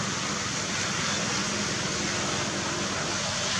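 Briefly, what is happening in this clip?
Steady background noise: a low rumble with an even hiss above it, with no distinct event standing out.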